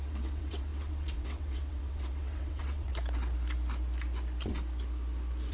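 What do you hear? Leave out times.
Close-up eating of fried chicken: irregular small crunches, clicks and mouth smacks as pieces are bitten, chewed and pulled apart, over a steady low hum.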